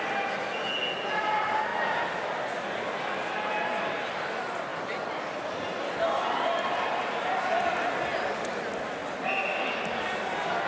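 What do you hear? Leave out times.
Spectators talking and shouting over one another, echoing in a large gymnasium during a wrestling bout.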